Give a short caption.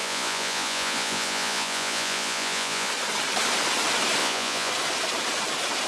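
Small waterfall, two thin streams pouring over mossy rock and splashing into a shallow rocky pool, a steady rush of falling water.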